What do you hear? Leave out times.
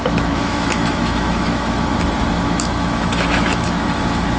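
Crusty baked flatbread (kubos) torn apart by hand and eaten close to the microphone: irregular crackling and crunching.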